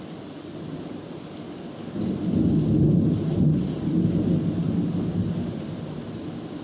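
Steady rain with a roll of thunder that swells about one and a half seconds in, peaks, and rumbles away over the next few seconds.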